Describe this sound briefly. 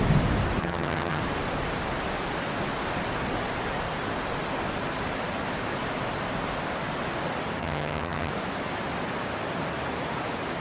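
Steady heavy rain falling, an even hiss throughout.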